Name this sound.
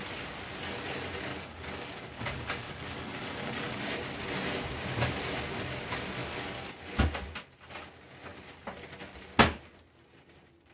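book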